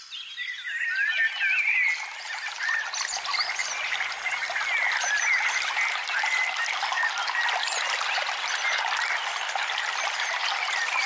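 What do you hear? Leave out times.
Nature recording of animal calls, frogs and birds.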